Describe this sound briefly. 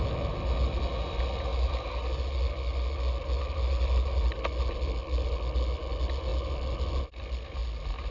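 Wind buffeting the microphone of a GoPro on a moving bicycle, a steady deep rumble, with tyre noise on pavement and small clicks and rattles from the bike.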